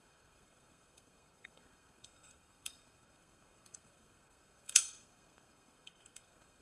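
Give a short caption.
Small metal parts clicking and tapping as they are handled: a screw and the steel drive shaft of a milling-machine power feed. There are a dozen or so scattered light clicks.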